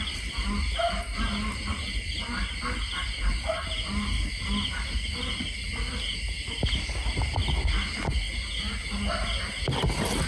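Crickets or other night insects trilling in a steady chorus. In the second half come several sharp crackles and snaps of dry grass and stems, the loudest near the end.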